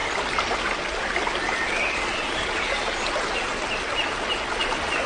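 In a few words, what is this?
stream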